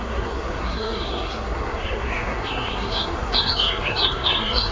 opencast / Tagebau Hambach, Niederzier, Germany - humming tree
at the edge of opencast Tagebau Hambach, near village Niederzier, bees in a hazelnut tree, distant traffic
(Sony PCM D50)
2 July 2013, ~20:00